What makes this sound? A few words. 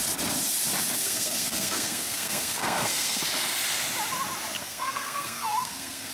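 hiss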